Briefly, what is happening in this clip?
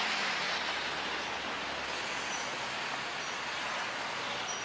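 City street traffic noise: a steady wash of passing cars.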